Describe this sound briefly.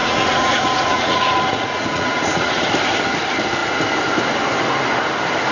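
MBTA commuter coaches, single-level and bi-level, rolling past at close range: a steady rumble and clatter of wheels on rail, with thin wheel squeal tones held over it.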